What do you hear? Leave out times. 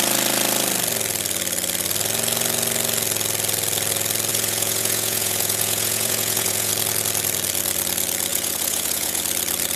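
Home-built 1/3-scale model of a Kinner B-5 five-cylinder radial engine, started without choke.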